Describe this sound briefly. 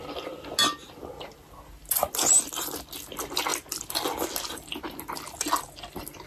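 Metal forks clinking and scraping on ceramic plates while instant noodles are slurped and chewed, with scattered sharp clicks and soft wet sounds.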